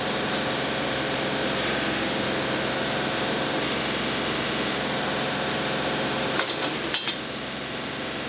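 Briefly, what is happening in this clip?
John Deere 2038R compact tractor's three-cylinder diesel engine running steadily, throttled up above idle. A few light clicks and clanks come through it.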